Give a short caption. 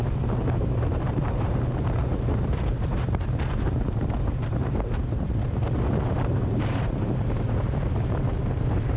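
Wind buffeting the microphone of a moving motorcycle in irregular gusts, over the steady low drone of a Triumph Bonneville T120's 1200 cc parallel-twin engine holding a cruising speed.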